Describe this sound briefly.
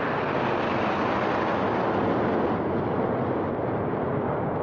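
Jet roar of six Patrouille Suisse Northrop F-5E Tiger II fighters and a SWISS Airbus airliner flying past overhead in close formation.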